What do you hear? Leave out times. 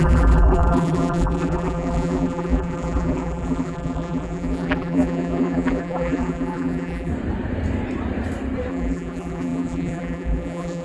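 Town street ambience.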